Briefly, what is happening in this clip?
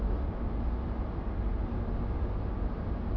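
Steady rushing air noise of a powder-coating spray booth, from the booth's extraction and the powder spray gun's air, with a faint low hum under it.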